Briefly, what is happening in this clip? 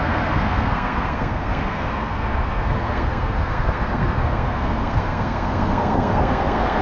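City street traffic noise heard from a bicycle riding along a bike lane: a steady deep rumble with car sounds that swell and fade a few times.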